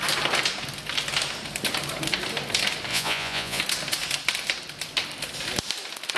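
Wood fire crackling in the open furnace of a Galloway boiler as it is stoked, with dense, irregular crackles and knocks of wood pieces landing on the fire.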